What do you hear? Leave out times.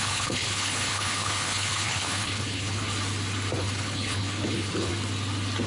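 Napa cabbage and carrots sizzling in a frying pan while a wooden spatula stirs them, with small scrapes and taps against the pan.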